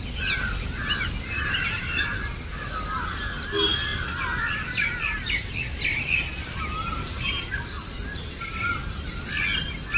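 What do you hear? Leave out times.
Forest birds chirping and calling, many short overlapping calls.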